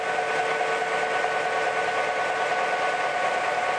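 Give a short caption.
EMD 567-series V16 two-stroke diesel engine of a MÁV M61 NOHAB locomotive running steadily, heard from inside its engine room, with several steady whining tones over the engine noise.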